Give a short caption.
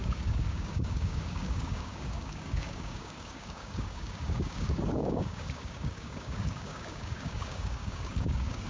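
Wind buffeting the microphone in uneven gusts over the sound of moving water running past the shore.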